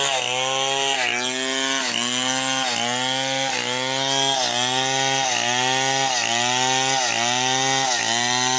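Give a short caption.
Long-bar gasoline chainsaw ripping lengthwise along the grain of a hardwood slab to cut planks, running at full throttle under load.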